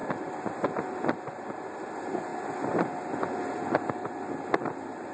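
A boat under way on open sea: a steady engine hum under wind buffeting the microphone, with irregular sharp thumps throughout.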